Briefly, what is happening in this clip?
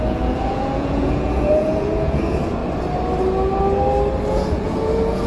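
Tokyo Metro 16000 series electric train pulling away from a station, heard from inside the car.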